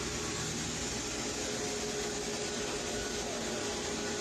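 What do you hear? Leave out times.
Steady hum of shop machinery, several low drones with a fainter whine above them.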